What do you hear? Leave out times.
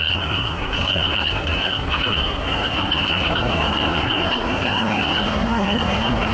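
Steady chorus of calling animals: a fast, pulsing high trill over a low rumble.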